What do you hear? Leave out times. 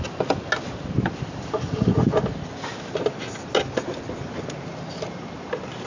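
Irregular clicks, taps and light knocks of a metal socket extension bar being handled and seated inside a plastic air filter housing.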